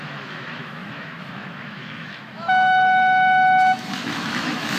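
A line of enduro dirt bikes idling on the start line, then a single loud steady horn blast of just over a second, about two and a half seconds in: the start signal. Right after it the field of bikes revs away, the engine noise rising toward the end.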